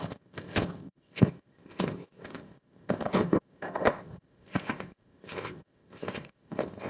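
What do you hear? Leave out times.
Items being handled and set down during restocking and organizing.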